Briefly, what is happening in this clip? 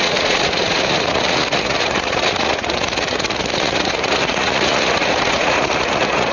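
Strong wind of more than 30 mph blowing across the microphone high on a broadcast tower: a steady, loud rushing rumble with no let-up.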